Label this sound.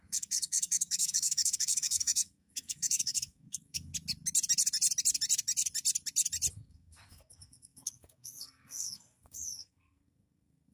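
sunbird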